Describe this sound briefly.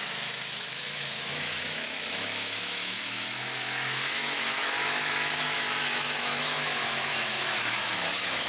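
Supercharged engine of a two-wheel-drive pulling truck running hard under load as it drags the weight sled.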